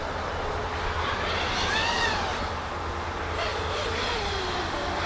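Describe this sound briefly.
EMAX Hawk 5 five-inch FPV racing quadcopter in flight, its motors whining and swelling up and down in pitch as the throttle changes.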